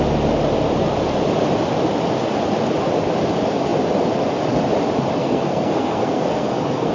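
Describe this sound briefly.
Rushing white water of river rapids, a steady hiss around the boat.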